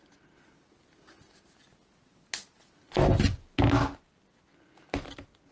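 Hand snap-setting pliers clamping a brass stud into a leather cuff: two heavy metal clunks a little over half a second apart, a little past halfway through, with lighter taps and handling around them.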